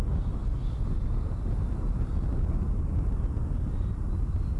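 Wind buffeting the microphone in a steady low rumble, with a faint thin whine from an RC model jet's electric ducted fan flying overhead.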